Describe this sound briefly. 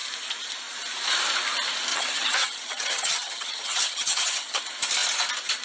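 Metal tongs and utensils clinking against ceramic plates and a small bowl, an irregular run of sharp clicks over a steady hiss.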